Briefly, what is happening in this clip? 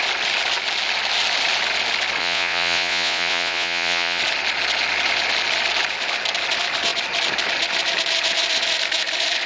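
Kawasaki ZZ-R1100's inline-four engine running as the bike is ridden along, its note shifting pitch several times, under a steady rush of wind on the bike-mounted microphone.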